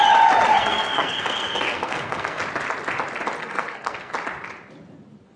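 Audience applauding a finished dance routine, with high whooping cheers for the first two seconds; the clapping thins and fades out by about five seconds in.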